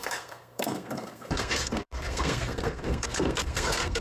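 Wire cutters clipping twisted stitching wires on a plywood kayak hull, with the wires being wiggled out: a string of sharp clicks and scraping rustles. The sound breaks off for an instant about two seconds in, then the clicking and handling go on over a low hum.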